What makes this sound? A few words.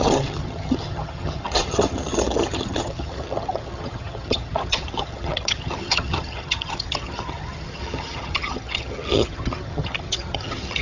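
person eating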